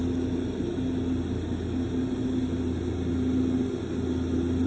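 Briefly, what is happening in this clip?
Bench glassworking torch flame hissing steadily, with a steady low hum underneath.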